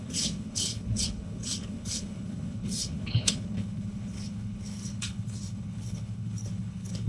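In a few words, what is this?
safety razor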